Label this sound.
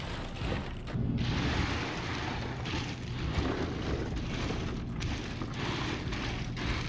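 ice cubes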